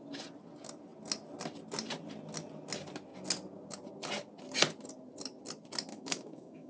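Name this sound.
scissors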